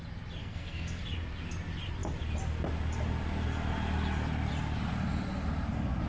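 Outdoor ambience with a steady low rumble and birds chirping. Two sharp knocks about one and a half and two and a half seconds in are the loudest sounds.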